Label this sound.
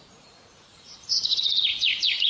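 bird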